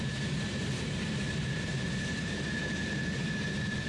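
Freight train cars rolling past at speed: a loud, steady rumble and clatter of steel wheels on the rails, with a steady high-pitched tone running through it.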